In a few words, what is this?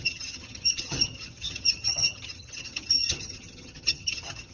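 handling noise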